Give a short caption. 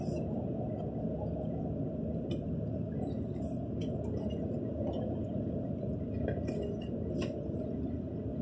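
Steady low rumble of a moving coach heard from inside the cabin at highway speed, with scattered light clinks and rattles.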